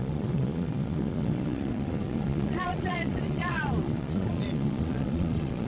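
Loud, steady rumble of a safari jeep's engine and tyres heard from inside the cabin while driving, with brief high voices sliding in pitch about two and a half to three and a half seconds in.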